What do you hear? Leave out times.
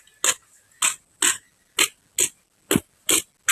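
Small snail shells being cracked one by one with a stone on a concrete floor.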